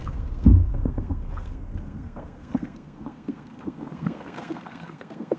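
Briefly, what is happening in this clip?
Double-bladed kayak paddle working in calm water: the blades dip and splash at an uneven rhythm, with water running off them. Wind buffets the microphone in several gusts.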